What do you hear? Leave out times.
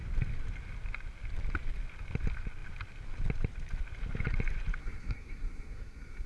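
Mountain bike descending a rough, rocky dirt trail: the bike rattles and knocks over stones, with a steady low rumble of wind on the camera's microphone.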